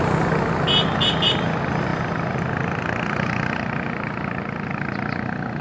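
Road vehicle noise that fades away steadily, with three short horn beeps about a second in.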